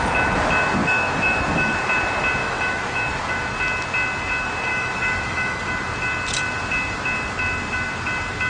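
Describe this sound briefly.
Railroad grade-crossing bell ringing in a rapid, even rhythm.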